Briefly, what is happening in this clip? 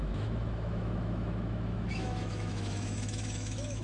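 Terex PT-30 compact track loader's diesel engine running as the machine is driven.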